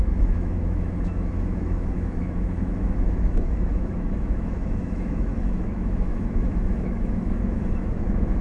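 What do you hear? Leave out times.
Steady road and engine rumble heard from inside a car's cabin while driving at speed.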